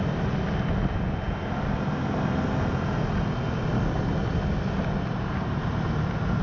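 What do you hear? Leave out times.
Snowmobile engine running steadily as the machine is ridden along, a continuous drone whose pitch shifts a little now and then with the throttle.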